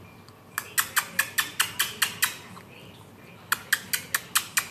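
Two quick runs of sharp clicking chirps, about five a second: nine or so, a short pause, then seven more.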